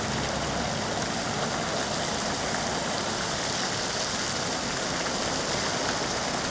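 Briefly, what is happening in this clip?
Steady splashing hiss of water from a pond's spray fountain.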